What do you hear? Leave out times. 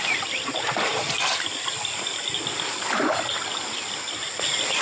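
Small boat being poled through a shallow reedy marsh channel: water swishing and splashing around the pole and hull, with a few louder strokes. A steady high insect drone runs behind.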